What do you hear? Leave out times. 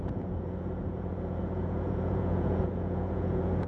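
Amtrak Superliner bilevel passenger train standing at a station platform, its equipment running with a steady low hum; a few brief clicks come through it.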